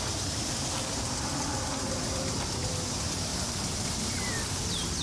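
Steady rush-hour road traffic, a constant low rumble, mixed with the steady hiss of lawn sprinklers spraying water. A few short, falling chirps come near the end.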